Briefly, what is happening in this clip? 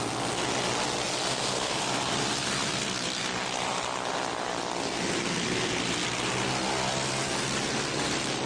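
Several alcohol-burning dirt-track racing go-kart engines running hard at high revs.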